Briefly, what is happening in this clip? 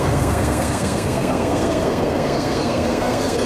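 CSX double-stack intermodal freight train rolling past: a steady rumble of the well cars with a rhythmic clicking of wheels over the rail joints and recurring high-pitched wheel squeal.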